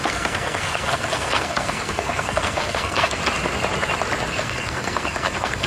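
Plastic-bottle paddle wheel of a small DC-motor toy boat churning the water, a rapid, irregular splashing.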